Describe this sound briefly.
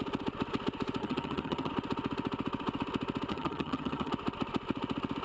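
Off-road enduro motorcycle engine heard close up while riding a trail.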